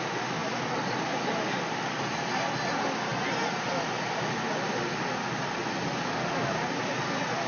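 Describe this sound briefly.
Busy city street ambience: a steady wash of traffic noise with indistinct crowd chatter mixed in.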